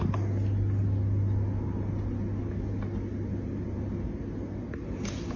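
A steady low hum with a few faint clicks about half a second in and near the end.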